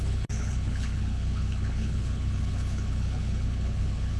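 A motor running with a steady low rumble. The sound drops out for an instant about half a second in.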